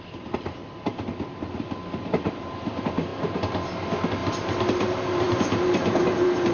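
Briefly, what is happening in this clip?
Ohmi Railway electric train (set 822F) approaching and running past.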